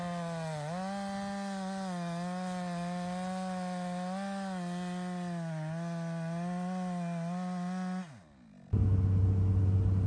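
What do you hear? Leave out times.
A chainsaw cutting through a log under load.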